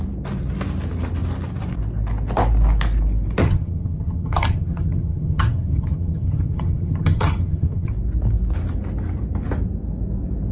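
Small plastic bags of beads rustling and crinkling as they are packed and pressed into a clear plastic box, with sharp plastic clicks and taps, the loudest about two and a half, three and a half and seven and a half seconds in, over a low rumble.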